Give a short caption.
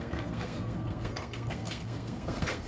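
Light clicks and knocks of a licence plate and its plate frame being handled and pressed into place on a motorcycle's rear plate bracket, over a steady low hum.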